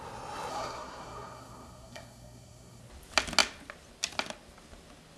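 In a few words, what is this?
clicks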